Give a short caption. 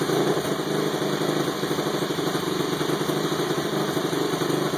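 Honda TRX450R's single-cylinder four-stroke engine, freshly rebuilt to 501cc with a +3 mm stroker crank and big-bore kit, idling steadily on one of its first runs.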